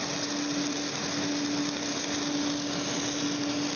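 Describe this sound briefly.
Wire-fed arc welding on thick steel pipe: the welding arc gives a loud, steady hiss.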